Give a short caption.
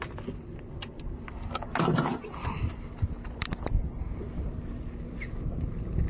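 Scattered clicks and knocks as a redfish held in a plastic fish gripper is handled over a cooler-lid measuring board on a boat deck.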